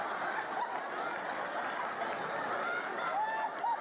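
A theatre audience laughing and applauding in response to a stand-up joke, a steady dense wash of clapping and laughter, with a few higher laughing voices standing out near the end.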